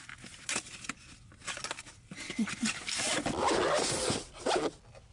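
Clicks and scrapes of a new GoPro Hero 11's retail packaging being pried open. Then, about two and a half seconds in, a steady rasp lasting nearly two seconds as the camera's zippered carrying case is unzipped.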